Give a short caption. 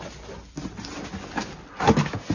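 Plastic bubble wrap crinkling and cardboard box flaps rustling as a packing box is opened by hand.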